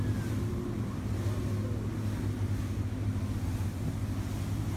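Motorboat with triple outboard engines running at speed: a steady engine drone under the rush of the wake and wind on the microphone.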